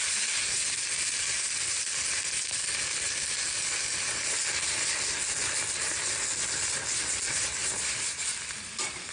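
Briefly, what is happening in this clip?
Sliced beef sizzling in hot oil in a cast-iron skillet as it is stirred with chopsticks.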